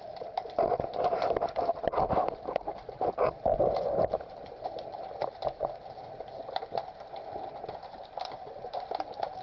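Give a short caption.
Muffled underwater noise picked up by a camera on a speargun.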